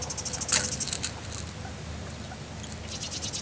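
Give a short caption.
A freshly caught bass being unhooked by hand from a crankbait.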